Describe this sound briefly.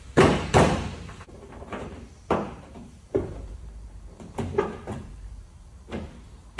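A bare car door shell hung on a stand is struck and knocked repeatedly, giving hollow bangs with a short ringing tail.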